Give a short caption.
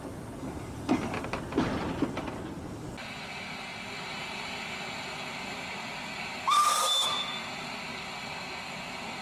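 Small saddle-tank steam locomotive moving slowly with goods wagons.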